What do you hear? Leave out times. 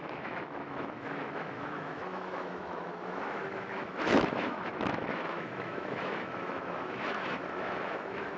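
Snowmobile engine running steadily at travel speed, heard from the machine itself, with wind buffeting the microphone.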